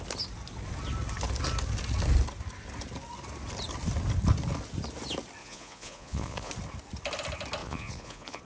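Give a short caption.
House sparrows at a feeder, with chirps and many quick taps as beaks peck seed from the plastic trough. A few louder low thumps stand out.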